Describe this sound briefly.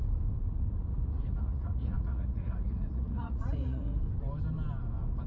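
Steady road and engine noise heard inside a moving car's cabin at highway speed, with low voices talking now and then over it.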